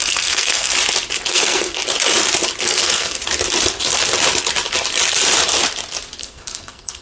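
Plastic packaging crinkling and crackling as it is handled, a dense run of crackles that thins out over the last second or so.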